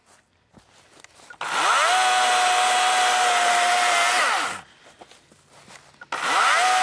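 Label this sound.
chainsaw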